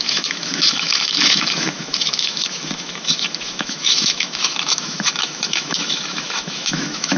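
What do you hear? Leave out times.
Paper-and-card packaging of a Rooster Tail spinner lure being torn open and crinkled by hand, a run of small, sharp crackles and clicks.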